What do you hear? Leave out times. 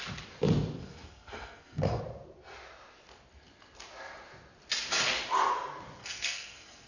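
A stage fight: loud thuds with a man's pained grunts as he is struck and doubles over.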